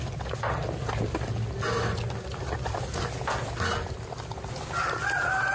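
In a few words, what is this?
rooster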